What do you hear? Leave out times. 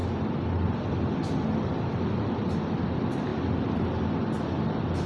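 Steady low mechanical drone of a closed broiler control shed's ventilation fans running, unchanging throughout.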